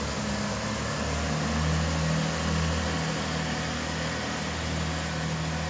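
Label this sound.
diesel train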